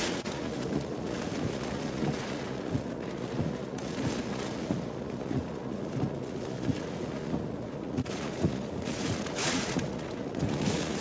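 Hurricane wind and driving rain beating on a car, heard from inside the cabin, with louder gusts surging every few seconds.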